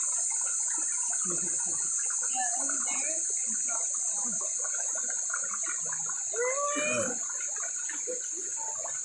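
Shallow creek water running and babbling over rocks, with a steady high hiss and faint distant voices. A brief, louder voice-like call sounds about six and a half seconds in.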